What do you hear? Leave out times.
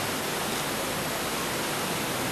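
Steady rushing of a river's rapids, an even unbroken noise.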